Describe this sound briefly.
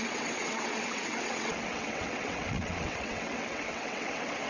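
Shallow river running over rocks, with footsteps wading and splashing through ankle-deep water.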